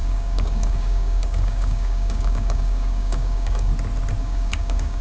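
Computer keyboard typing: irregular, separate keystrokes as a project name is entered, over a steady low hum.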